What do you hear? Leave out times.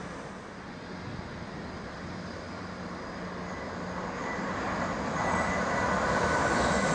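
Passenger trains running on the line, chiefly a Northern Class 333 electric multiple unit passing through the station.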